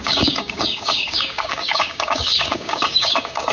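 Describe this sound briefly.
Husky eating beef strips and eggs from a stainless steel bowl.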